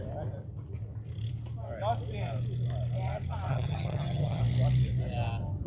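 Indistinct voices of players and spectators chattering and calling around the ball field, over a steady low hum, with one brief louder call about one and a half seconds in.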